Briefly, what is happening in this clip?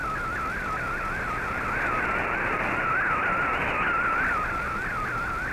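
MFSK64 picture transmission received off a shortwave broadcast.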